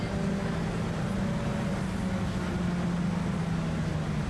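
Class 165 Networker Turbo diesel multiple unit under way, heard from inside the carriage: its underfloor Perkins diesel engine drones steadily over the rumble of wheels on rail. The engine note sinks a little in pitch in the second half.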